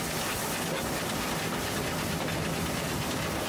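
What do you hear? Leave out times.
Narrow-gauge steam locomotive ÖBB 298.52 hauling a train, heard from aboard: a steady rush of steam and running noise.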